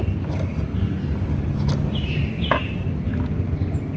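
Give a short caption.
Small birds chirping over and over with short falling calls, while a screwdriver and the metal contactor enclosure being handled give scattered sharp clicks and taps.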